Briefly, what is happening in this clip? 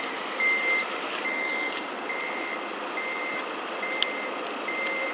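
Reversing beeper of an RC Mercedes-Benz SK 3544 8x8 dump truck, played by its onboard Servonaut sound module.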